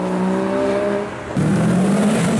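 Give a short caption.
Cars accelerating hard past one after another, their engines revving up and dropping in pitch at each gear change; the first is a C7 Corvette convertible's V8.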